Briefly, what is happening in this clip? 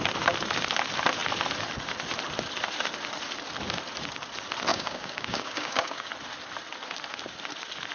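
Mountain bike riding down a forest trail.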